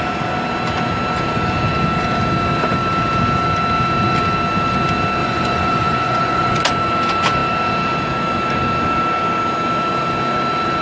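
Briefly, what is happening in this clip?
Steady machinery drone with a constant high whine, over which a door-mounted machine gun and its linked ammunition belt are handled.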